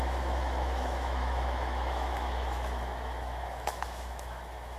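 Steady low rumble and rustle of wind and handling noise on a hand-held camera's microphone as it is carried through woods. Two short sharp clicks come about four seconds in.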